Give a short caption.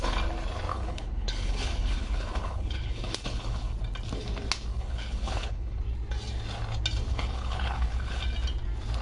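Peanuts being stirred in a pan with a wooden spatula, rattling and scraping against the pan with many scattered sharp clicks, over a steady low hum. The peanuts are nearly done roasting, their skins darkening.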